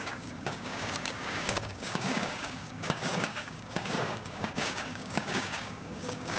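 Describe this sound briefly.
Long knife crunching through deep-fried, crumb-coated toast sandwiches on a steel counter: a run of crisp crackling cuts, one after another, over a steady low hum.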